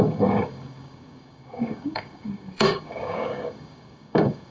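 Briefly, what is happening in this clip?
A tall ceramic mug and a heavy cast-iron teapot set down on a wooden tabletop.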